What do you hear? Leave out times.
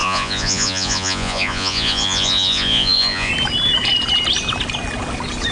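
Several small songbirds chirping and trilling rapidly, their calls overlapping without pause, over a steady rush of waterfall noise and a faint low hum. It is a birdsong therapy track played to coax caged songbirds that have gone quiet into singing again.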